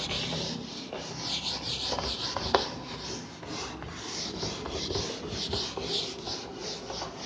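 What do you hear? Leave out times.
Whiteboard eraser wiping the whiteboard in quick back-and-forth rubbing strokes, with a few knocks against the board.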